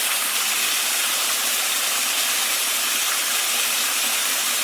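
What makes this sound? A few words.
waterfall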